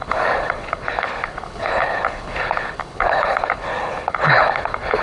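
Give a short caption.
A cyclist breathing hard under heavy effort.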